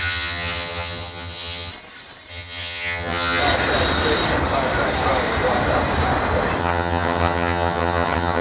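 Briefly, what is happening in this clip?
Autorack freight train rolling past at close range: steady rumble and clatter of steel wheels on rail, with thin high wheel squeals now and then.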